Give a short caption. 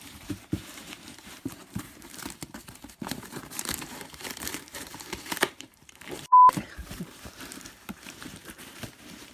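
A black plastic bag crinkling and cardboard rubbing and scraping as a shipping box is worked out of its plastic wrapping, with scattered small knocks.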